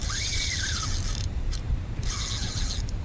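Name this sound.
fishing reel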